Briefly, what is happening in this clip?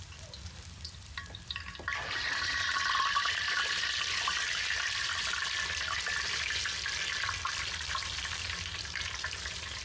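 Pişi dough deep-frying in hot oil in a steel pan, sizzling and crackling.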